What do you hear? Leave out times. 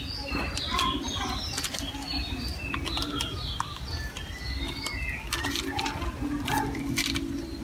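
Small birds chirping in short, scattered calls throughout, with sharp clicks and scrapes from a screwdriver working the terminal screw of a miniature circuit breaker.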